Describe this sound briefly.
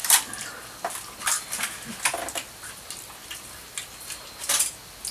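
Aluminium foil burger wrappers crinkling as they are handled, in short scattered crackles.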